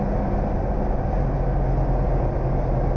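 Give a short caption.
The six-cylinder engine of a 1969 Ford Aero Willys runs steadily at highway speed, heard inside the cabin over road and wind noise.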